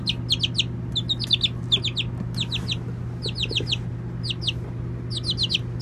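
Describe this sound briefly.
A month-old Dark Cornish chick peeping: short, high calls that fall in pitch, given in quick runs with brief pauses between them. A steady low hum runs underneath.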